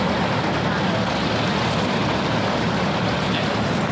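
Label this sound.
ambience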